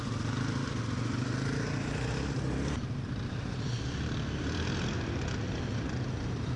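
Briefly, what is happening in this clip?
Quad (ATV) engine running hard during off-road riding, its revs rising and falling.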